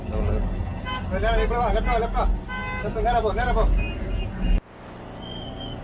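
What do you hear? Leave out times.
Ashok Leyland tourist bus's diesel engine running low as the bus creeps along.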